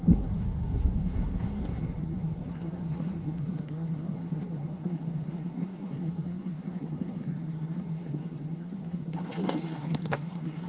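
A hooked Indo-Pacific tarpon splashing at the surface about nine and a half seconds in, over a steady low hum. A single thump comes just after the start.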